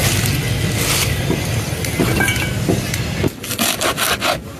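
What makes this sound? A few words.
food mixing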